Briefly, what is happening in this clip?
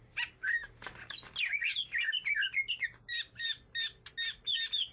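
Green leafbirds (cucak ijo) singing a fast, continuous stream of chirps and warbled whistles.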